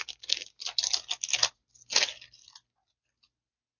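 Small plastic packaging bag crinkling and crackling in the hands as it is opened, a quick run of crackles that dies away after about two and a half seconds.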